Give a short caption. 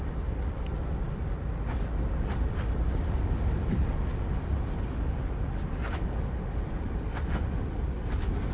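Steady road and tyre rumble inside the cabin of a Tesla electric car driving at around 35 mph, with no engine note. A few faint light ticks come through over the rumble.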